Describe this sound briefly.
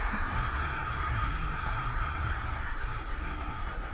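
Wind rushing over a GoPro's microphone on a moving motorbike, with the motorbike's engine running steadily beneath it.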